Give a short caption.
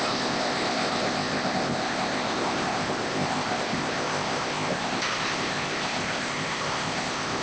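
Small woodland waterfall cascading over rocks into a pool, a steady rush of water.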